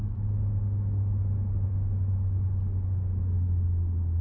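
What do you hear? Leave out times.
2021 Mazda3 Turbo hatchback's turbocharged 2.5-litre four-cylinder through a Corksport axle-back exhaust with resonator delete, heard inside the cabin.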